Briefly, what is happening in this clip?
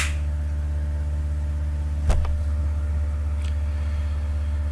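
Steady low electrical hum from a control panel's power supply, with four sharp switch clicks as the panel is powered up.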